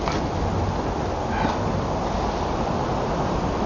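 Steady low rumble of wind on the microphone, with a couple of faint brief taps.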